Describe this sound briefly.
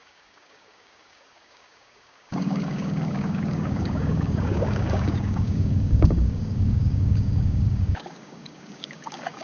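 Kayaking on a river, cut together from several clips.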